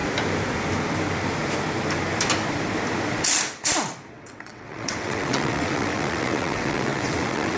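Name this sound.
impact wrench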